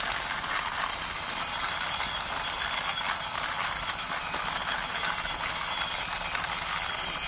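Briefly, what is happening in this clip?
Plastic toy car pushed by hand along rough concrete, its wheels and mechanism making a steady, rapid clicking rattle.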